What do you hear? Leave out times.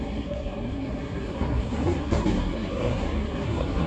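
Moscow Metro 81-740/741 'Rusich' articulated train heard from inside the car as it pulls away.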